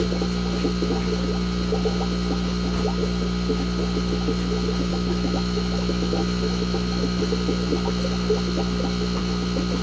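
Steady electrical hum of an aquarium air pump running the sponge filters, with a faint, irregular bubbling and ticking over it.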